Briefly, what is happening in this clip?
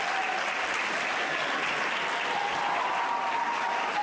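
Large audience applauding steadily in a concert hall, welcoming the band and its conductor onto the stage.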